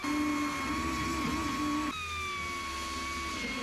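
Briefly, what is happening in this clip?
Pneumatic finger belt sander grinding steel, running with a steady whine.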